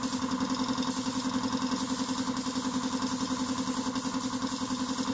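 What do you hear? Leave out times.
A steady machine drone from the paint booth's equipment runs throughout.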